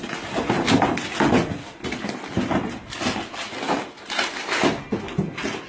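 Wrapping paper being torn and crumpled open by hand, a run of irregular crackling rips and rustles.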